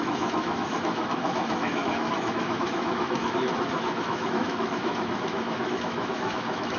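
Steady rumble of large-scale garden railway model trains running along the track.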